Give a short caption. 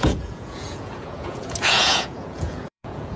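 Kittens hissing.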